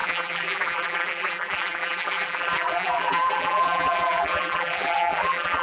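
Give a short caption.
Large theatre audience applauding steadily.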